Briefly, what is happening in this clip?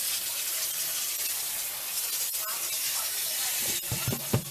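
Kitchen sink sprayer hissing steadily as water runs over frozen baby lima beans in a plastic colander, with hands stirring through the beans.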